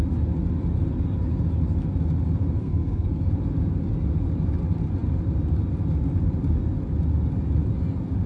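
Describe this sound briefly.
Steady low rumble of an Airbus A321 cabin as the airliner rolls along the ground, with the jet engines and wheels running beneath it.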